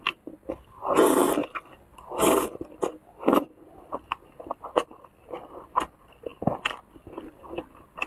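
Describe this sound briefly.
A person eating wide noodles from a bowl of chili-oil broth, picked up close by a clip-on microphone: wet chewing and soft mouth clicks throughout.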